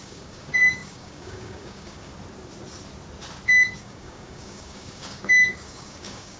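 Sam4S ER-900 series cash register keypad beeping as its keys are pressed one at a time: five short, high beeps at uneven intervals.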